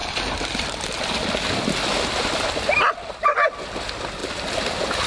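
Several dogs running and splashing through shallow floodwater, with two short barks about two and a half seconds in.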